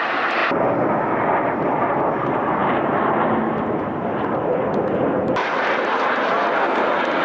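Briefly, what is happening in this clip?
Steady jet noise from BAE Hawk T1 display jets flying a pass.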